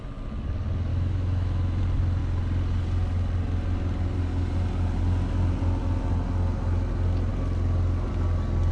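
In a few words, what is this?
outboard motor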